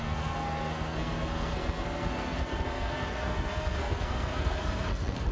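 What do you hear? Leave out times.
Vintage car's engine heard from on board while driving, its note climbing steadily as it pulls along the road, over a heavy low rumble.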